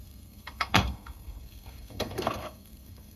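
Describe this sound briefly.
Pancakes sizzling quietly in a frying pan, with scattered sharp clicks and knocks from a spatula and the pan lid.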